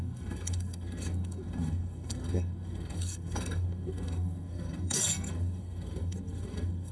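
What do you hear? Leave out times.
Metal parts of a Bosch-type fuel injection pump clinking and tapping as it is taken apart by hand.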